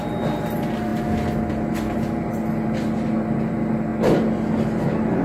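Hotel elevator car running with a steady low hum, then a single knock about four seconds in as the car stops and the doors open.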